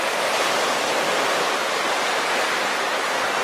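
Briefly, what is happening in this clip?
Baltic Sea surf: small waves breaking and washing up a sandy beach in a steady rush, swelling slightly a couple of times.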